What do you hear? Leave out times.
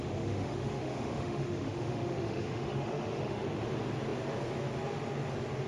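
A field of IMCA Sport Mod dirt-track race cars racing around the track, their V8 engines running hard together as one dense, continuous engine sound.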